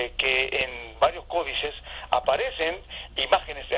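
Speech only: a man talking, his voice thin and telephone-like.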